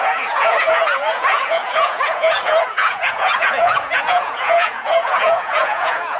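Hunting dogs yelping and yipping, a dense run of short high cries that overlap in quick succession.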